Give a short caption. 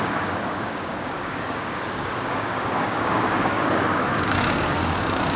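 City street ambience with a motor vehicle driving by.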